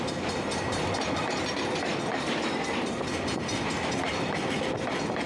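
Freight train wagons rolling past close by: a steady rolling noise of wheels on rail, broken by frequent sharp clicks as the wheels cross the rail joints.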